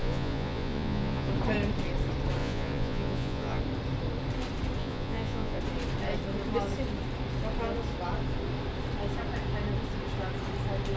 A long ride. At the beginning, endless ballet of passing trains in the Amsterdam Central station, and after, a travel into the Zandvoort-Aan-Zee train, stopping in Haarlem. The end of the recording is in the Zandvoort village, near the sea.
Amsterdam, Netherlands, 28 March 2019, 17:38